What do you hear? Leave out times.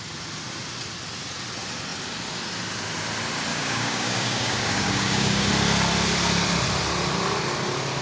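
Motor vehicles passing by one after another. Each engine sound swells and fades.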